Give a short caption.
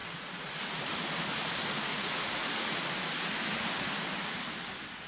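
Ocean waves washing onto a beach.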